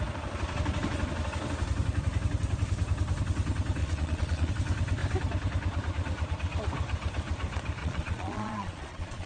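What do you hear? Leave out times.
Open-sided cart driving along a rough dirt track.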